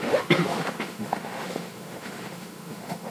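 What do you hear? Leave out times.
A fabric medical bag and its contents being rummaged through by hand.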